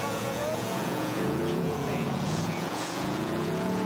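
A vehicle engine revving: its pitch dips and comes back up about one and a half seconds in, then climbs steadily as it accelerates.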